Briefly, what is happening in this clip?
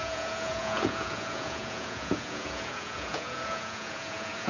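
Small corded Cosy 2-in-1 stick vacuum cleaner running steadily, a hiss with a steady whine, with a few light knocks.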